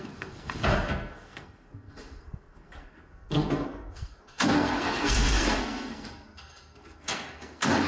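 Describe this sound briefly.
Air-cooled flat-four engine of a 1964 VW Beetle being cranked on the starter. A few short separate bursts come first.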